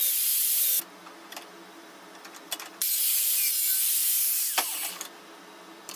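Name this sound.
power tool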